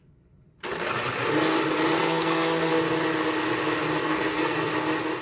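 Electric countertop blender switching on abruptly about half a second in and running steadily on medium speed, its motor pitch rising briefly as it spins up, as it purées sliced carrots with eggs and oil into a smooth cream.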